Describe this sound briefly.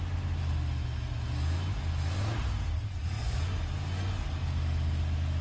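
Short bus's gasoline engine running on its freshly rebuilt Holley four-barrel carburetor. It runs steadily.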